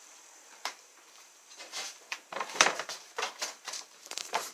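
Irregular soft knocks and rustling from a person walking with a handheld phone: footsteps and handling noise, a single click about a second in, then a busier run of clicks and rustles through the middle of the stretch.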